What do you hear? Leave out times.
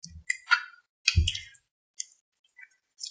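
Wooden spatula stirring thick crunchy slime with beads in a glass bowl: a run of faint sticky clicks and crackles, with a few soft thuds among them.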